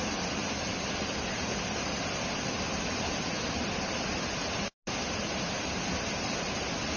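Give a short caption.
River rapids rushing over rocks: a steady, loud rush of white water tumbling down a low rocky ledge.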